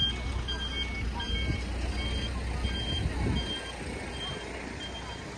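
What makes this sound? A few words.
reversing alarm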